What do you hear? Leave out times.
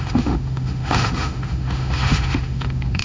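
Hands pressing, tapping and knocking on a Mercedes-Benz CLS550's door trim, wood panels and switchgear, making many short sharp clicks and taps as the trim is checked for creaks and rattles. A steady low hum runs underneath.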